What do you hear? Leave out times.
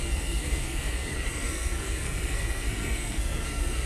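Steady low rumble with hiss underneath, unchanging, with no distinct event.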